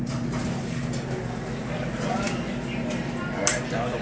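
Dover hydraulic elevator car arriving at a floor and its doors sliding open, over a steady low hum and the murmur of a busy shopping mall.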